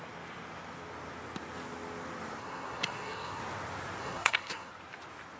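A bat strikes a baseball once, sharply, about four seconds in, hitting a ground ball for infield practice. Under it is a steady outdoor ballfield background with a couple of faint ticks.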